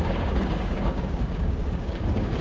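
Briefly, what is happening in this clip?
Automatic drive-through car wash heard from inside the car.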